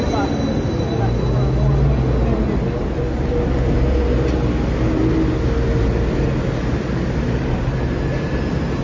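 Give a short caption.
Busy city street traffic: a steady low rumble of buses and cars going by, swelling and fading, with faint voices of passers-by.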